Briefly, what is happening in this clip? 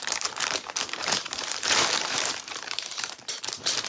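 Packaging crinkling and rustling with irregular crackles as a package is handled and opened by hand.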